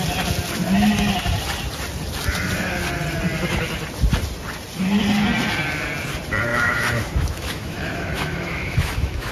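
Zwartbles sheep bleating as the flock moves along, about half a dozen calls spaced a second or two apart.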